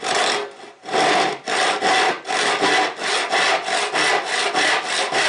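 Hand saw cutting through an oak board in steady back-and-forth strokes, about two a second after a longer first stroke.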